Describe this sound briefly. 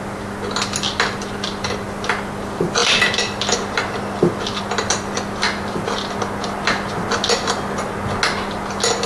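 Hand tools clicking and tapping on metal fittings during a fuel pressure regulator swap.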